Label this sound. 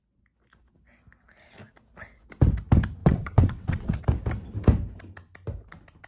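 munching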